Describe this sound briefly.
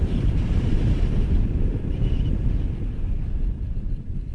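Airflow buffeting the action camera's microphone in paraglider flight.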